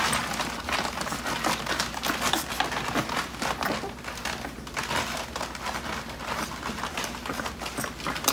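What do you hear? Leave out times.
Siberian husky puppies suckling at their mother: a faint, irregular run of small clicks and rustles as they nurse and shuffle against her fur.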